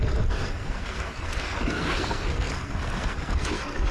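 Wind rumbling on the microphone over the wash of sea water against the shore, steady with a few soft bumps.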